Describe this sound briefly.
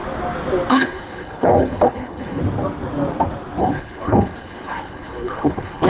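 Clicks and knocks of a train's hinged fold-down window table and bin lid being lifted and unfolded by hand: about eight separate sharp knocks.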